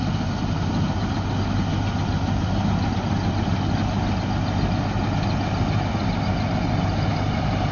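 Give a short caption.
Diesel engine of a John Deere 5310 tractor driving a mounted paddy harvester, running steadily under load.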